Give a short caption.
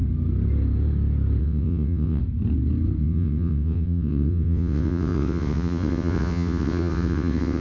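ATV engine running at low revs.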